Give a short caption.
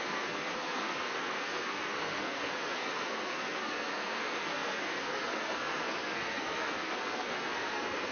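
Waterfall.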